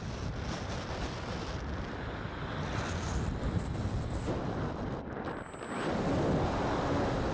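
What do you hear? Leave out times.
Wind rushing over a camera mounted on a Phoenix 2000 RC glider in flight: a loud, steady roar of noise.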